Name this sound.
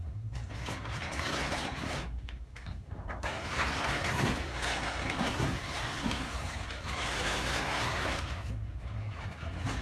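packing paper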